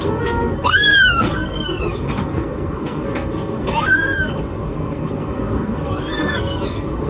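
A cat meowing: a few short, high meows that rise and fall in pitch, spaced a couple of seconds apart.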